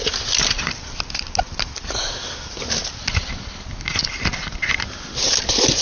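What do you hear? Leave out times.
Fishing tackle being handled up close.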